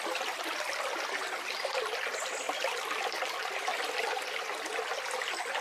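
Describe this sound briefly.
Forest river flowing: a steady, continuous rush of running water, with a few faint high chirps now and then.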